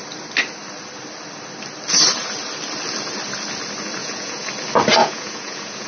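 Batter-dipped pumpkin flowers deep-frying in hot oil in a steel pan, a faint steady sizzle. A few short noises break in, the loudest about one and a half seconds in.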